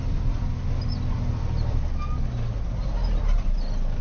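Truck engine running steadily while driving, a low continuous hum.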